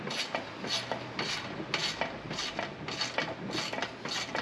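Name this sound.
ratchet wrench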